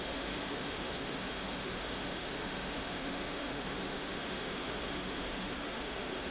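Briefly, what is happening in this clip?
Steady background hiss with a low hum and faint high whining tones, unchanging throughout: microphone and computer noise, with no instrument notes heard.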